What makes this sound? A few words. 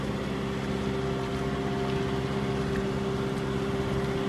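tractor engine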